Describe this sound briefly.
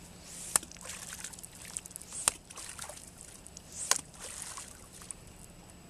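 A fishing lure slapped and swished hard against the lake surface to knock grass off it.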